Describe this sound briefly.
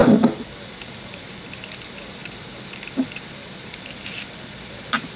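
Handling clicks and knocks of an airsoft grenade's hard plastic and metal parts as its base is taken off and turned over in the hands.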